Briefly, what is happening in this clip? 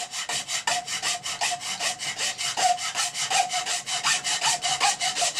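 Hand hacksaw cutting through the base of a raw horn: rapid back-and-forth rasping strokes.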